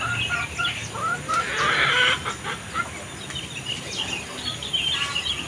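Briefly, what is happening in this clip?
Rural outdoor ambience of birds chirping and calling.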